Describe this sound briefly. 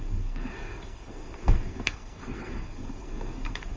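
Hand side cutters snipping through a cable's outer plastic sheathing: a few separate sharp clicks and snips spread out with small handling knocks between them.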